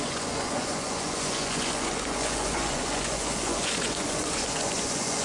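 A paper wrapper crinkling a few times as it is folded around a souvlaki pita, over a steady hiss.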